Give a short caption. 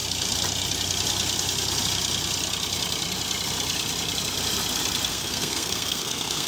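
Three-cylinder diesel tractor engines of an Eicher 551 and a Massey Ferguson 241 DI running steadily under load while dragging a land leveller.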